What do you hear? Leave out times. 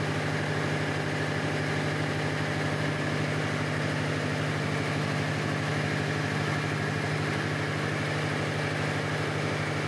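Caterpillar diesel generator set running steadily at an even speed: a constant low engine drone with a steady higher whine above it.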